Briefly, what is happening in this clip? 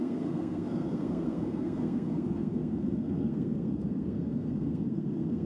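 Cabin noise of a Boeing 737-700 climbing out after takeoff: the CFM56-7B turbofans at climb power with rushing air, a steady low roar heard from inside the cabin.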